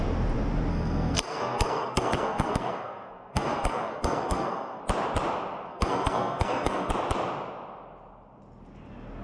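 CZ Shadow 2 pistol fired in quick strings, about seventeen shots between roughly 1.2 and 7.2 seconds in. Each shot echoes in the long reverberation of an indoor range.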